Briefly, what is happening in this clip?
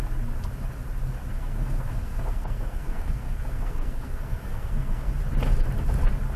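Steady low rumble of a 2018 Jeep Compass Trailhawk crawling uphill on a gravel road, heard inside the cabin: engine and tyres rolling over gravel.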